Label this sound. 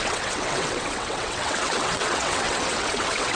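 running water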